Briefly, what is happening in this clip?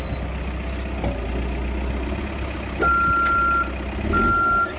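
Backhoe's diesel engine running.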